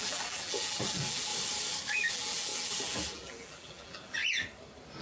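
Kitchen tap running into the sink, with a few knocks, shut off suddenly a little over two and a half seconds in. A cockatiel gives a short chirp midway and a louder one near the end.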